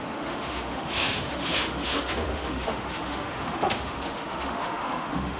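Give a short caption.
Scuffling as two Akita dogs jump up and paw at a man's cotton judo gi on a wooden deck.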